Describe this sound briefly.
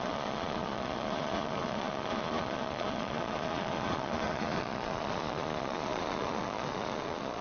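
Rushing, churning water in wastewater aeration basins as the aerators stir it, with a faint low hum under it in the first part.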